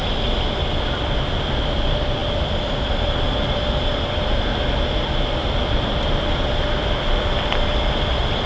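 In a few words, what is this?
freight train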